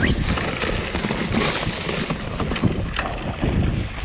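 Mountain bike rolling downhill on a leaf-covered, stony forest trail: a steady rumble of tyres over leaves and stones, with irregular knocks and rattles as the bike goes over bumps.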